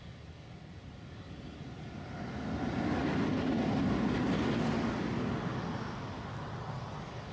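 A vehicle passing by: a noisy sound that grows louder to a peak about three and a half seconds in, then fades away.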